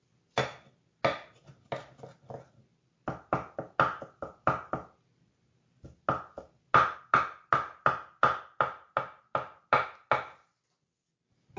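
Sharp kitchen knife chopping raw tuna on a wooden cutting board: quick, evenly spaced strokes, about three a second, in several runs broken by short pauses, cutting the fish into small dice for tartare.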